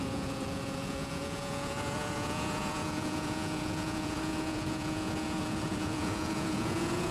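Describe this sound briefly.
2012 BMW S1000RR's inline-four engine at racing speed, heard from a helmet camera with steady wind rush. The engine note keeps dipping and climbing with the throttle.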